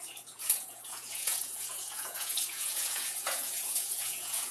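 Rice patties sizzling in hot oil in a stainless steel frying pan, a steady hiss that swells about a second in and then holds. A sharp click of the spatula against the pan comes just before the swell.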